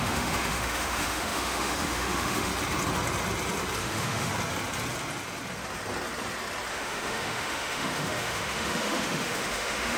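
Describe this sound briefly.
Two prewar American Flyer O-gauge electric locomotives pulling tinplate passenger cars on three-rail track.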